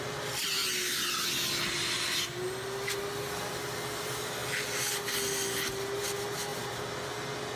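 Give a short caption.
Vacuum cleaner running steadily as its upholstery nozzle is worked over a cloth car seat.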